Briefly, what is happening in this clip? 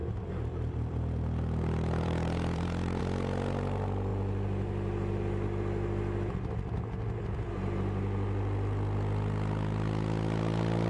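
Ford 2.0-litre Zetec four-cylinder engine in an MG Midget race car running hard on track, heard from the open cockpit. It rises in pitch in three main surges as it pulls up through the revs, falling back between them.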